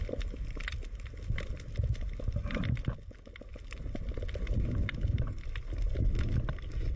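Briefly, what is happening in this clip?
Seawater sloshing and gurgling around a camera being carried through the water.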